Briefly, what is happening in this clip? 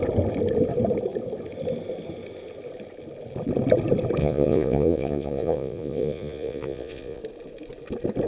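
Scuba regulator breathing underwater.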